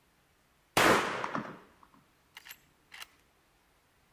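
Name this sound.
shotgun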